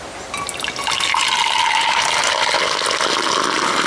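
A drink poured in a thin stream from a metal pot into a metal mug, the trickle starting about a second in and running on steadily with a faint ringing tone from the filling mug.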